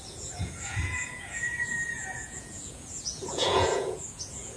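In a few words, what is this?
breathing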